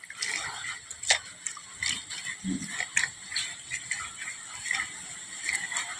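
Wet spider-flower greens being squeezed and stirred by hand in water in a plastic basin: irregular soft splashes, squelches and small clicks.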